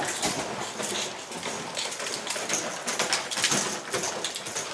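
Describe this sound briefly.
A horse moving about a sand round pen: irregular hoof thuds and scuffs in the sand, with scattered sharper clicks.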